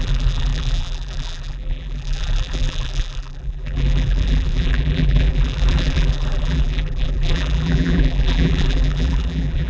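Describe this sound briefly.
Wind buffeting an action camera's microphone during a downhill ski run.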